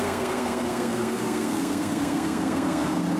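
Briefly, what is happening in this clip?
A pack of dirt-track Pro Trucks racing, their engines making a loud, steady drone that wavers a little down and up in pitch.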